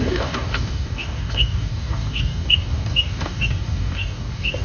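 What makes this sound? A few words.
bird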